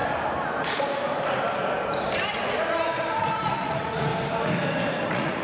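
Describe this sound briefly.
Indoor hockey play echoing in a sports hall: repeated sharp knocks of hockey sticks striking the ball, the ball hitting the hard wooden floor, and players calling out.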